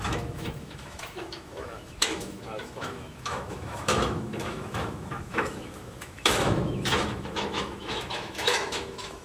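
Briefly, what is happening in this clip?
Indistinct voices talking among workers, with scattered knocks and clunks of wooden furniture being carried and set down on the lawn.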